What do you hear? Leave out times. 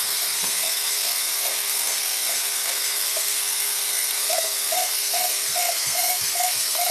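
Electric drill running steadily, spinning a motorcycle engine valve against its seat to lap it with grinding compound so the leaking valve seals.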